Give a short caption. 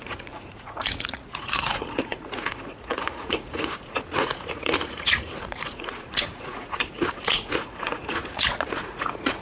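Biting and chewing crispy deep-fried street food, with repeated sharp, irregular crunches.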